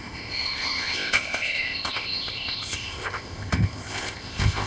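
A chicken calling in one drawn-out call of about two seconds, starting about a second in.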